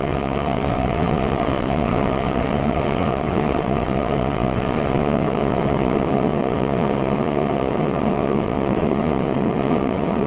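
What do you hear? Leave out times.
Metro train running steadily through an underground tunnel, heard from inside the carriage as a continuous loud rumble and rush of wheels and motors with no break.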